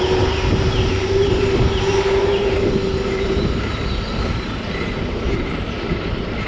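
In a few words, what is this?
motor vehicle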